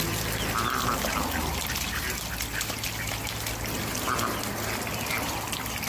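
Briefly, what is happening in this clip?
Ducks quacking a few times.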